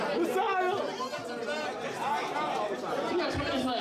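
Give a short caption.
Crowd chatter: many people talking over one another at once, no single voice standing out.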